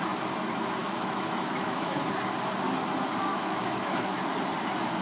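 Gas stove burner running under a pan of simmering soup: a steady rushing noise.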